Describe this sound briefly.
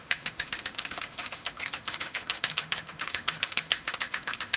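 Wooden chopsticks beating eggs in an aluminium foil pan.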